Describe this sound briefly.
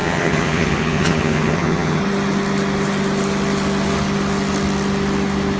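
Ditch Witch mini skid steer's engine running steadily at high throttle, holding one even pitch, while its hydraulic stump grinder attachment cuts into a tree stump.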